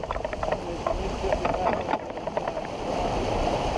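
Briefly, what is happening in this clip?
Water rushing and splashing along the hull of a sailboat under way, with uneven gusts.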